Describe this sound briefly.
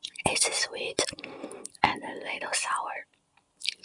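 Close-miked chewing and biting of a cream puff with a crisp top: soft crunches and wet mouth sounds in many short, irregular bursts.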